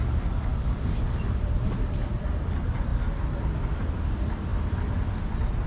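Outdoor street ambience: a steady low rumble with a few faint, scattered ticks and taps.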